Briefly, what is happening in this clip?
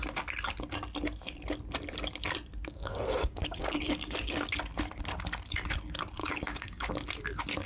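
Wet eating sounds: a person chewing soft, chewy tteokbokki rice cakes, with chopsticks stirring and lifting them from the spicy broth so that it drips and sloshes.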